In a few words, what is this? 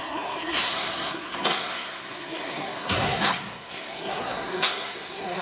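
roll forming machine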